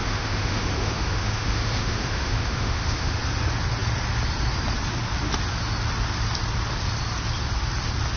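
Steady outdoor background noise: a low rumble with a thin hiss over it, and no distinct event.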